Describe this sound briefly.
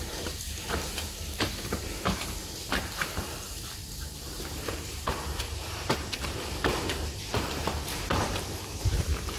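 Footsteps on a hard walkway over a faint steady hiss.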